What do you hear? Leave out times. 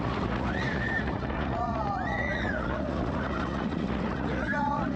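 Steel roller coaster train plunging down its vertical drop and through its inversions: a loud, unbroken rush of wind and track noise, with riders screaming and yelling in short cries over it.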